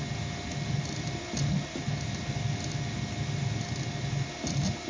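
Home-built delta 3D printer printing: its stepper motors whine in short moves whose pitch changes every fraction of a second, over the steady hum of a cooling fan.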